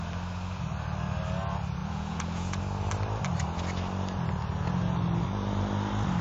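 Toyota Corolla KE35 racing on the ice in the distance, its engine faintly revving up and down beneath a steady low wind rumble on the microphone. A few sharp clicks come between about two and four seconds in.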